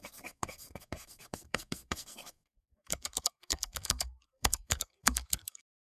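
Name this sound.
keyboard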